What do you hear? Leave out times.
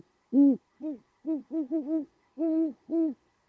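A pair of great horned owls hooting to each other in a duet.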